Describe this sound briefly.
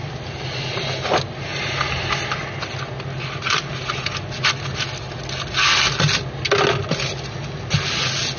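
Irregular small clicks, taps and scrapes of a smartphone's display frame and small parts being handled and pressed on a workbench, over a steady low hum.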